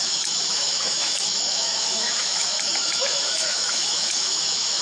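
Steady high-pitched insect chorus of crickets or cicadas, with a few short sharp clicks scattered through it.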